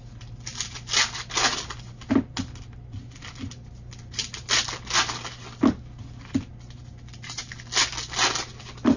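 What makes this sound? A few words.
card wrapper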